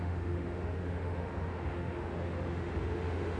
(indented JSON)
{
  "title": "Toulouse, France - motorway",
  "date": "2021-11-01 17:00:00",
  "description": "motorway, engine, aircraft, traffic",
  "latitude": "43.62",
  "longitude": "1.48",
  "altitude": "136",
  "timezone": "Europe/Paris"
}